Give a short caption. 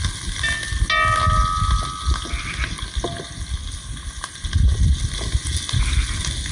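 Food sizzling as it fries in oil in a metal pot over a wood fire, stirred with a wooden spoon, with a few short ringing tones.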